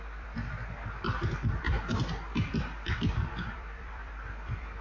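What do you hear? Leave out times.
Typing on a computer keyboard: a few scattered key taps.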